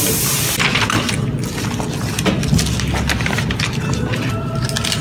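A rush of noise that fades out within the first second, then irregular clicks and light knocks over a low steady background.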